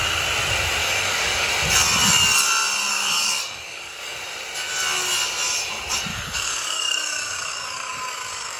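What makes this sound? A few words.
mitre saw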